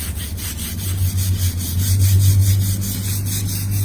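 Soft-bristled brush on a long handle scrubbing wet, foamy stone mosaic paving in quick, regular back-and-forth strokes, spreading a cleaning product over the stones, over a steady low hum.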